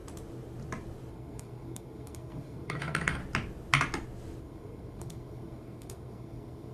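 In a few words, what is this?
computer keyboard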